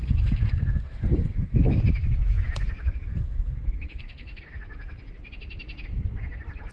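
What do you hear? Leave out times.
Animal calls.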